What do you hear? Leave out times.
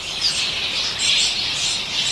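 A colony of cliff swallows calling at their mud nests: a steady stream of rapid, high chirps and squeaks.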